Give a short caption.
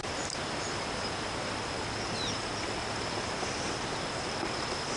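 Crickets trilling in a steady, even high tone, with a few faint clicks.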